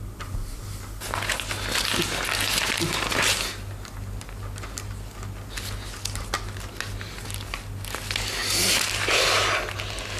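A sheet of lined notebook paper handled and crumpled in the hands: crackling rustles with sharp crinkles, one stretch starting about a second in and lasting a couple of seconds, another shorter one near the end, over a low steady hum.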